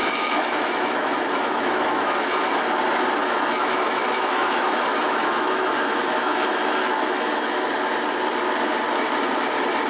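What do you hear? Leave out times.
Benchtop drill press running steadily while its bit is fed down to drill holes in a wooden board, a constant motor whine over the noise of the cutting.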